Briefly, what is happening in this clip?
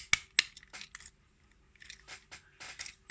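Plastic Takara Tomy toy locomotive being handled: scattered sharp plastic clicks and knocks.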